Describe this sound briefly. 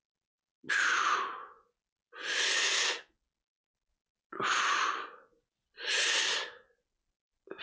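A man breathing deeply and audibly in and out.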